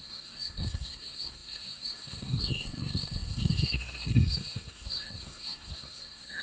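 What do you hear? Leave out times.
A leopard feeding on an impala ram carcass, tearing through the skin to get at the meat.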